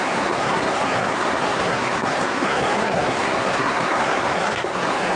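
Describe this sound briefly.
Lamb skewers sizzling on a charcoal barbecue grill after being brushed with oil.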